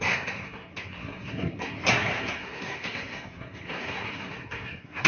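Rebar tying on a steel deck: irregular sharp metal clanks and knocks over a steady hiss of site noise, the loudest knocks about two seconds in and near the end.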